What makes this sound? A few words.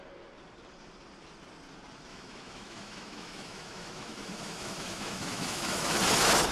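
steam locomotive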